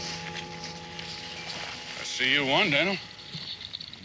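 Background score fading out, then about two and a half seconds in a man's voice, brief and loud, wavering up and down in pitch.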